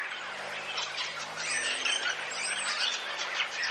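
Many small birds chirping and twittering at once, a steady chorus of short high calls, with a faint low hum under it through the middle.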